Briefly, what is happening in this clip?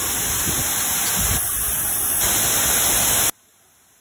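Waterfall rushing, a steady noise of falling water that grows louder, with a few low thumps.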